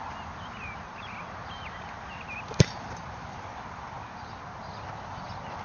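One sharp thump about two and a half seconds in: a kicker's foot striking a football off a field goal holder.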